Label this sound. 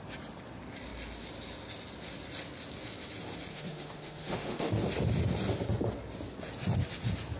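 puppy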